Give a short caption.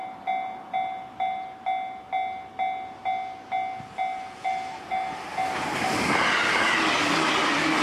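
Japanese level-crossing warning bell ringing in a fast, even rhythm while a train passes at high speed.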